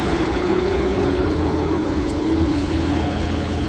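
Steady machine drone with a low hum under it and a slightly wavering tone above, echoing in a large warehouse hall.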